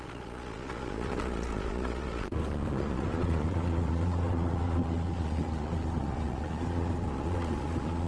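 Motor scooter running steadily while riding along, with wind noise on the microphone; a brief break about two seconds in, then a steady low drone.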